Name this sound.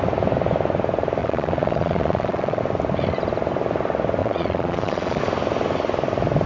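surf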